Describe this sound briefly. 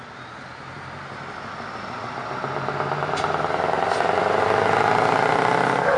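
Two Scania V8 trucks drive past one after the other. Each engine grows louder as it comes close and fades as it goes away, and the pitch drops as the first truck passes. A few short sharp clicks sound along the way.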